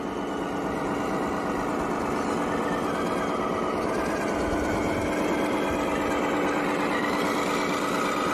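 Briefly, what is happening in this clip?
Heavy truck engine running steadily.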